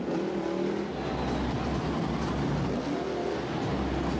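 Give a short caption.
Vehicle engines running and revving as several lit vehicles drive around the arena floor, with a loud low rumble throughout.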